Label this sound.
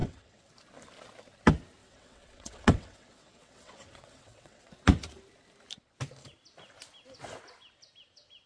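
chopping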